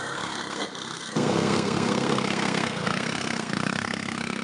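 Small go-kart engines running as karts are driven, in two clips. The second, starting about a second in, is louder with a stronger engine tone.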